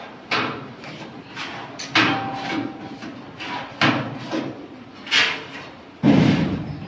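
Putty knife working filler on a mild-steel wardrobe: five sudden scraping knocks against the sheet metal, roughly one every second and a half, one of them leaving a brief ringing tone. The last, near the end, is the loudest, a thump.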